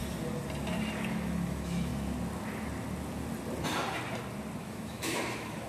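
Meat sizzling on a tabletop grill pan over a steady low rumble, with two short hissing bursts about four and five seconds in as pieces are turned with tongs.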